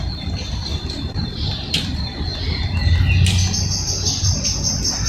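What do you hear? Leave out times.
Songbirds calling: thin high notes.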